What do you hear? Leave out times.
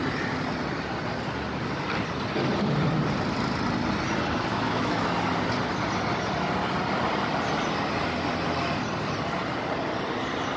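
Street traffic.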